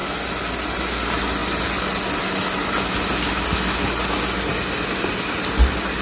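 Oil and masala sizzling and bubbling steadily in a pressure cooker. A soft thump near the end as curd-marinated chicken drops into the hot oil.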